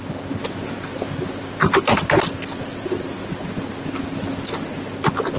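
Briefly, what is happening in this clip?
Scattered clicks of a computer keyboard.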